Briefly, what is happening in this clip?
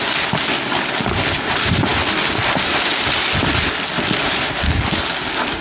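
Footsteps walking down a wet dirt and stone path: irregular crunching steps over a steady hiss.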